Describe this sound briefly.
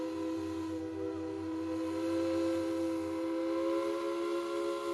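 Steam locomotive's chime whistle sounding one long chord of several tones, with steam hiss above it.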